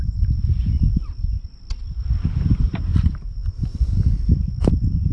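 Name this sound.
fly casting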